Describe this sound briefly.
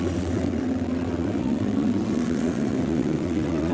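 Dirt late model race car engines running at low speed, their pitch rising and falling as the cars rev up and roll under caution.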